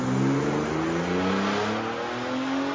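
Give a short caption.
Ford Raptor's 3.5-litre twin-turbo EcoBoost V6, fitted with a big-turbo kit, pulling under full load on a chassis dyno: the engine note climbs steadily in pitch through the run.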